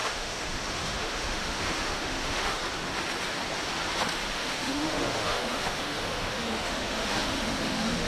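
Surf and churning water with wind on the microphone. Under it, a boat's outboard engines are faintly heard, their pitch wavering up and down in the second half as the hull rides the waves.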